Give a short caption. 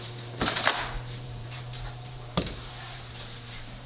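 A few sharp knocks and thumps indoors.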